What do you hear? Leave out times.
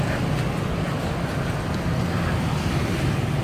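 Roadside market ambience with motorbike traffic running steadily under it, and some clinking.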